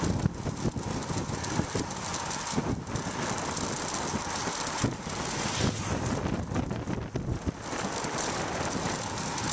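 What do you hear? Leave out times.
Wind rushing over the microphone of a bike-mounted camera during a fast road-bike descent, with the bike's rolling noise and frequent short knocks and rattles from the bouncing homemade camera mount.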